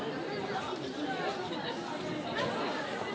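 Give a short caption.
Indistinct chatter of several people talking at once, overlapping with no clear words.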